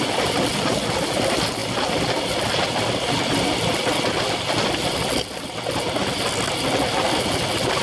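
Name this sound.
wind noise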